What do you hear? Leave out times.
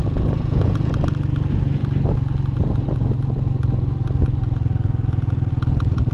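Motorcycle engine running steadily while the bike is ridden at low speed, heard from on the bike.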